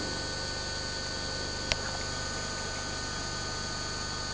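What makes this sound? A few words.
electrical hum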